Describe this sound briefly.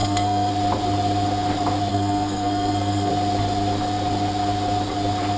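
Front-loading washing machine in the wash phase of a cottons 60 °C programme, the drum turning with the load tumbling. A steady motor hum runs throughout, with scattered light clicks and taps from the tumbling laundry.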